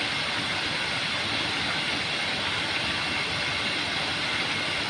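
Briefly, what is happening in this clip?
Steady, loud rush of splashing water and spray, hitting the water surface close to the microphone.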